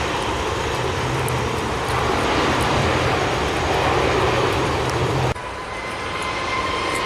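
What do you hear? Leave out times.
Twin turboprop engines of an ATR 72-500 airliner on landing: a steady whine over propeller drone and rushing noise.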